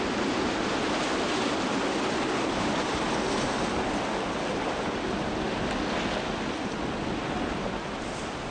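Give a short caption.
Outboard motors of small center-console boats running at speed, a steady drone under the hiss of spray and waves, with wind buffeting the microphone.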